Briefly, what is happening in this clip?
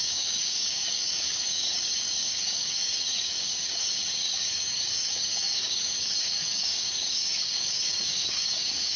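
Dense night chorus of insects, crickets and katydids, chirping and trilling together in a steady, high-pitched wash with quick repeating pulses.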